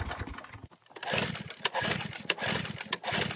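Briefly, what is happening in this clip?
Briggs & Stratton engine of a Toro Recycler lawn mower being pull-started again and again.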